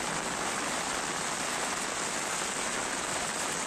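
Heavy rain falling steadily onto a flooded street, a continuous hiss with no break.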